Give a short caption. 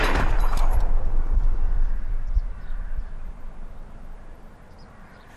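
A low, dark rumble with a few sharp clicks.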